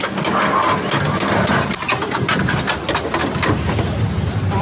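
An engine running steadily, with many irregular sharp clicks and knocks over it.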